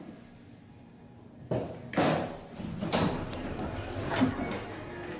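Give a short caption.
Hotel passenger elevator in use: its doors slide open and shut and the car runs.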